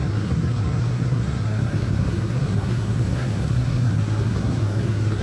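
A steady low rumble of idling vehicles with crowd voices over it, the ambient sound of a motorcade arrival among a large crowd.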